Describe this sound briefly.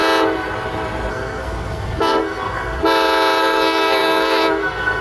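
CSX diesel locomotive's air horn sounding a long blast, a short one and a long one, the close of the long-long-short-long grade-crossing signal, over the low rumble of the approaching train.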